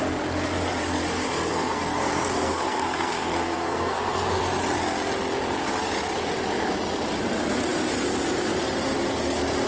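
Go-kart engines running at racing speed, their pitch rising and falling as the karts accelerate and ease off.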